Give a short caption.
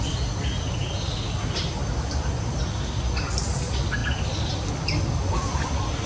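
Scattered short, high-pitched chirps and squeaks from small animals.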